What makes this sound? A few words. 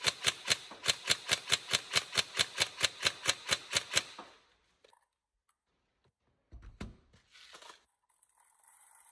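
airsoft gun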